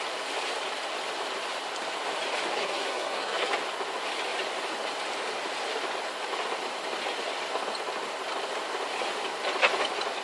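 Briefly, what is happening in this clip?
A vehicle driving over a rough grass field, heard from inside the cab: a steady noise of tyres and running gear.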